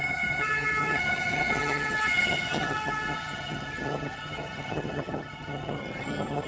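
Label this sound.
siren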